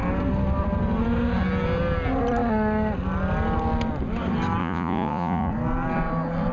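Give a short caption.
A large herd of Hereford cows and calves mooing and bawling continuously, many voices overlapping: cow-calf pairs calling to each other while being gathered.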